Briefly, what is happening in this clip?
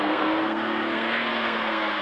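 Super stock pulling tractor's turbocharged diesel engine revving while hooked to the sled.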